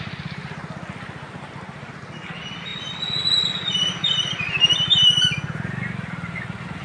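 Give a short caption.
Floodwater flowing.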